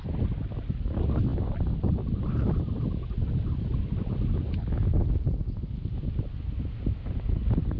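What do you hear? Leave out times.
Wind buffeting an action-camera microphone on a kayak bow.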